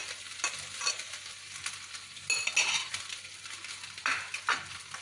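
Frying pan sizzling as cooked rice for nasi goreng is tipped in from a glass bowl, with a series of sharp scrapes and knocks against the pan, the loudest about two and a half and four seconds in.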